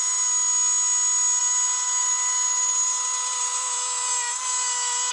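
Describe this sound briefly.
Greenworks G24RO cordless brushless trim router spinning at its top speed with a steady high whine.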